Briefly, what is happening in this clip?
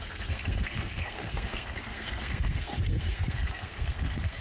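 Water trickling and splashing into a koi pond from a small waterfall, with rain pattering on the pond surface. Irregular low rumbles of wind buffeting the microphone come and go several times and are the loudest sound.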